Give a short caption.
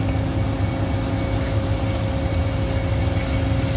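Airbus A320-family jet airliner on its landing approach.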